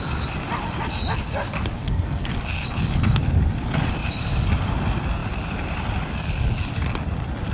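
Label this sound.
dog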